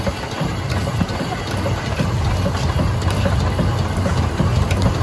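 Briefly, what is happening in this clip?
Blackstone combined vertical steam engine and boiler running, a steady low pulsing beat with faint mechanical clicks.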